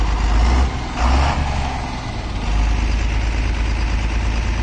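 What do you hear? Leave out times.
Truck's diesel engine running steadily on the move.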